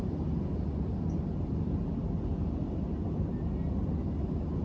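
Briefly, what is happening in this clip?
Running noise inside a KTM Class 83 electric multiple unit under way.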